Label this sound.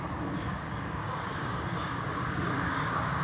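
ambience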